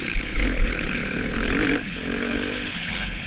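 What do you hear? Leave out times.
2015 Suzuki RM-Z250 motocross bike's single-cylinder four-stroke engine, revving up and falling back again and again while it is ridden around a dirt track. There are a few low thuds along the way.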